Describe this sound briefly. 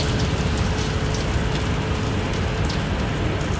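Steady sizzling hiss from a hot sauté pan of prawns and asparagus in butter, with a few faint, light clicks.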